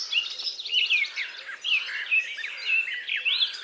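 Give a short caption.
A chorus of songbirds chirping and singing without pause.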